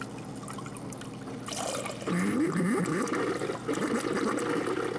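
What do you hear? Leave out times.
Whirlpool side-by-side refrigerator's door water dispenser running a stream into a glass cup, flushing a newly installed water filter.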